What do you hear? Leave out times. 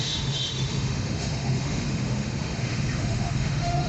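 City traffic heard from inside a car: a steady low rumble of engine and road noise.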